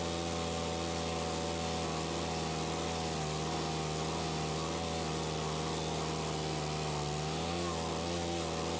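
Small walk-behind stump grinder's gas engine running at full throttle while its cutter wheel grinds down a dead ash stump. The engine note holds steady but wavers slightly as the wheel bites into the wood.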